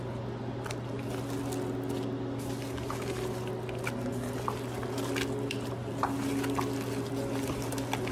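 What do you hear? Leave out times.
Fried fish pieces being tossed by hand in sauce in a glass mixing bowl: wet squishing and liquid sounds with scattered light clicks of fish against the glass, over a steady low hum.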